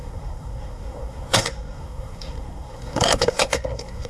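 A single sharp shot from a Novritsch SSG24 spring-powered bolt-action airsoft sniper rifle, then a rapid cluster of five or six sharp clicks and knocks about two seconds later.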